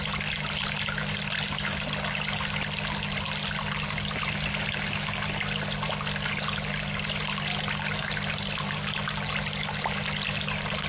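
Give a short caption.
Water trickling steadily into a fish pond, an even splashing with many small crackles, over a steady low hum.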